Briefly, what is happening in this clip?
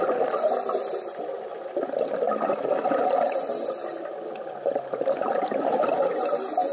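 A scuba diver breathing through a regulator underwater.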